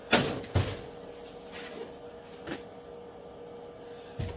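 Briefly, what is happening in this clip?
Scattered knocks and clunks of welding gear being handled against the car body.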